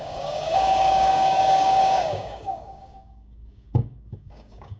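Hairdryer blowing on the phone's glass back cover to heat it: a rushing hiss with a motor whine that rises to a steady pitch about a second in, then falls away and fades out by about three and a half seconds. A single sharp knock follows about four seconds in.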